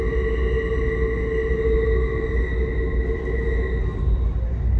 Train Tunnel 2
Recorded while on train going through tunnels up in a mountain pass
atmospheric, background-sound, railroad, spooky, train, tunnel